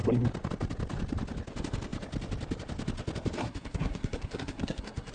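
Boots crunching through packed snow while walking, a dense unbroken run of short crunches.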